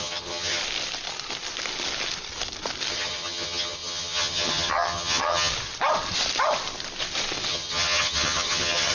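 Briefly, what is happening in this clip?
Hunting dogs barking in short runs of two to five barks.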